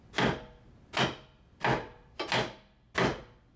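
Hammer striking a wooden board held under a drill press chuck, six sharp taps at an even pace, driving the chuck up onto the spindle to seat it.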